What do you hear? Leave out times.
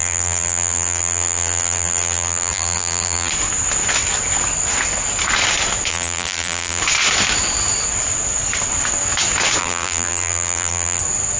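Steady high-pitched chorus of forest insects, with short separate chirps coming and going.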